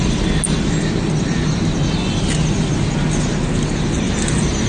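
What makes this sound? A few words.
ambient noise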